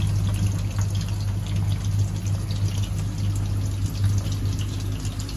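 Large stainless steel pot of water with rice noodles at a rolling boil, bubbling and crackling steadily over a constant low hum.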